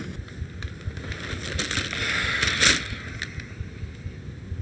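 Newspaper pages rustling as they are handled, ending in one sharp snap of the paper a little past the middle; otherwise quiet room tone.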